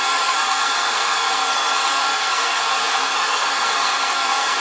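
Steady whir of a small cooling fan with a thin, constant whine riding on it, running while a CNC-mounted diode laser module fires and marks the board.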